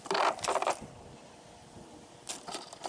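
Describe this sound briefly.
Small metal machine screws clinking and clicking in the fingers as they are handled and pushed through the plastic inspection-port ring, in several short bursts of clicks.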